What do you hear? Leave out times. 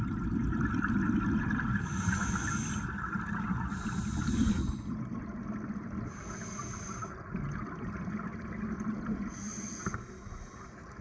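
Scuba diver breathing through a regulator underwater.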